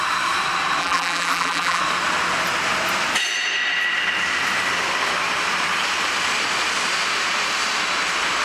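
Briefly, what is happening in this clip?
Steady, loud machinery hiss in a workshop.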